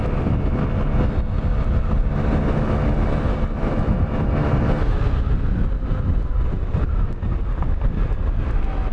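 Docker Milano 49cc four-stroke scooter engine held at full throttle on a top-speed run, a steady drone under heavy wind rushing over the microphone.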